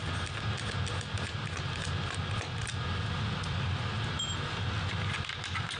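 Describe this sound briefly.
Small Phillips screwdriver turning out the screws of a Dell Inspiron 7773's hard drive caddy, heard as a scatter of light irregular clicks and ticks of metal on metal and plastic, over a steady low hum.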